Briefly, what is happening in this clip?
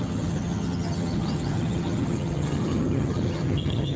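Fuel tanker truck's diesel engine running with tyre and road noise as it drives past: a steady low hum under a broad rush.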